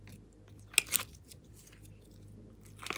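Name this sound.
clay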